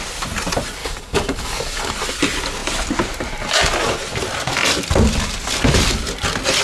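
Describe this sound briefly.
Cardboard shipping box being opened by hand: packing tape slit and torn, flaps pulled open, with cardboard scraping and several sharp knocks.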